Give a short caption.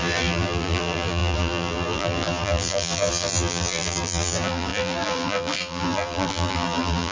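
Hands and a wooden rolling pin working potato-stuffed paratha dough on a flour-dusted counter: dry rubbing and patting with a few sharp knocks.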